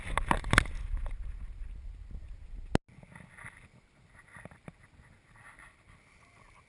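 Handling noise on a GoPro: rubbing and knocking against the camera body for about three seconds, ending in a sharp click. After that comes a quieter stretch of river water running, with a few light taps.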